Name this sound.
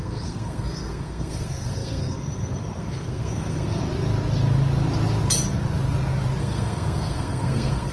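ambient noise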